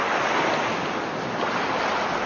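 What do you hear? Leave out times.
Gentle ocean surf washing onto a sandy beach, the rush of water swelling and easing in slow, irregular waves.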